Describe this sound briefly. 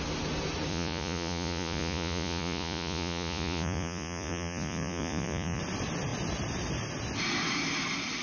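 The Rolls-Royce AE 2100D3 turboprop engines of a KC-130J Super Hercules running: a loud, steady turbine roar with a high whine. The tone changes abruptly several times along the way.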